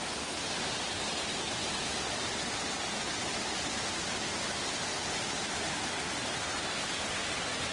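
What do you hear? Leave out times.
Waterfall pouring down steep rock faces: a steady, even rush of falling water.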